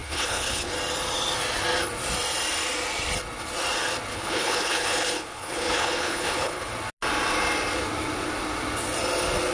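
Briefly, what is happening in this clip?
Belt grinder grinding a forged padlock-damascus steel knife blade.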